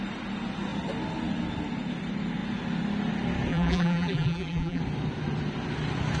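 Street traffic: a motor vehicle's engine running as a steady low hum, growing louder toward the end as it comes closer.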